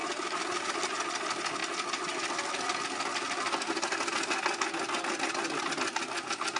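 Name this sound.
machine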